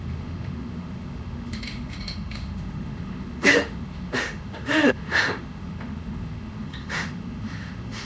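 A man coughing: four loud short coughs about half a second apart, then two fainter ones.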